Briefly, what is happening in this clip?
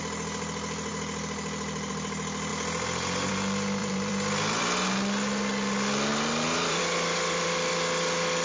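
Rebuilt 1959 GM Detroit Diesel 3-71, a two-stroke three-cylinder diesel, running loudly just after starting.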